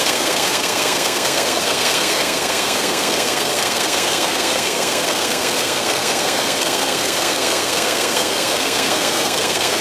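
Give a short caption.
Skyranger microlight in flight, heard from on board: a steady drone of its engine mixed with rushing airflow, with a faint high whine riding on top.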